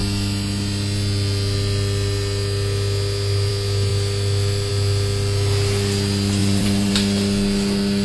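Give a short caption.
Steady electrical mains hum from the energised contactors, relays and transformer of a freight elevator's relay control cabinet.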